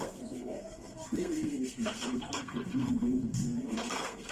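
Rubbing, scraping strokes of a nail file.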